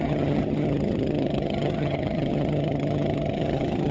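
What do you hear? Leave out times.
Go-kart engine running hard and continuously at speed, its pitch dipping and rising again with the throttle through the corners, mixed with the engine of the kart just ahead.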